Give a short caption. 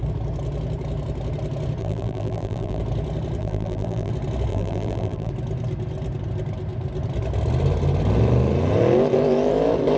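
Drag-racing car engines running at a steady rumble.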